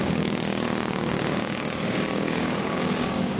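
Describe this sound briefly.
Quarter midget race cars' small single-cylinder Honda engines running together at race pace in a steady drone, swelling and dipping slightly as the cars circle the track.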